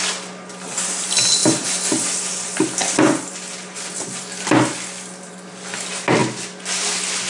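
Plastic sippy cup banged down on a wooden table: a few lighter knocks, then three loud knocks about a second and a half apart.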